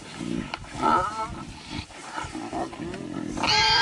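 Lions and spotted hyenas calling over a kill: low growls underneath, with pitched calls that rise and bend, the highest and loudest near the end.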